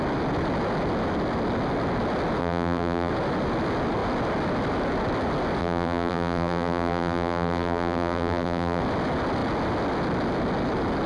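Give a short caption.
Yamaha YZF1000R Thunderace inline-four sport bike held at high speed: a loud, steady rush of wind and engine noise, with no gear changes or breaks.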